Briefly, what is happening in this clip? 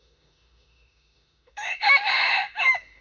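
Red junglefowl-type rooster crowing.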